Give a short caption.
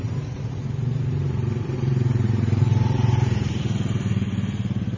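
Motorcycle and car engines passing close by at low speed on a road.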